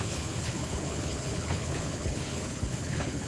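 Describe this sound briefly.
Children's mini train ride, a small locomotive pulling open carts, running along its steel rail track: a steady low rumble of wheels on the rails.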